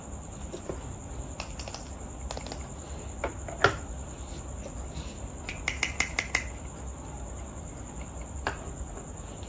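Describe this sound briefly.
Small plastic toy kitchen pieces, play dishes, pots, cups and toy food, tapped and clicked into place on a plastic toy kitchen set: scattered light clicks and knocks, some in quick little clusters. A faint steady high whine lies underneath.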